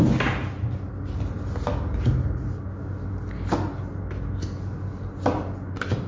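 Tarot cards being drawn from a deck and laid down on a table: four sharp taps, about two seconds apart, with faint handling noise between them.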